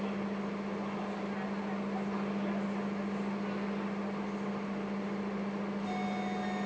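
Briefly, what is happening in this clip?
Interior of a Scania K230UB single-deck bus.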